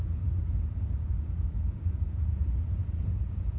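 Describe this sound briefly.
Cabin noise inside a JR West Sanyo Shinkansen N700A travelling at speed: a steady low rumble from the train running on the track.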